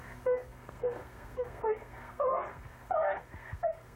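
High, whimpering moans from a voice: about eight short cries, each bending in pitch, coming roughly two a second and loudest about halfway through.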